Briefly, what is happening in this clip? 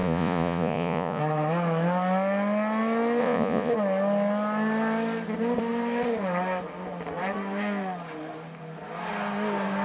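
Suzuki Swift rally cars' four-cylinder engines revving hard through a hairpin, one car after another, the pitch repeatedly climbing and dropping with gear changes and lifts, with tyre squeal.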